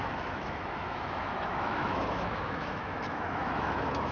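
Road traffic: cars driving past one after another, a steady noise of tyres and engines that swells gently as each vehicle goes by.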